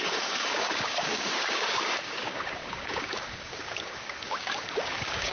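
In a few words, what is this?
water splashing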